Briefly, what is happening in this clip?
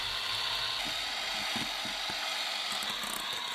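Electric hand mixer running steadily, its twin wire beaters whipping heavy cream and mascarpone in a glass bowl for Chantilly cream.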